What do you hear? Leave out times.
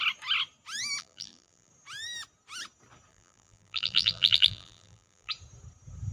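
Small songbirds chirping and calling.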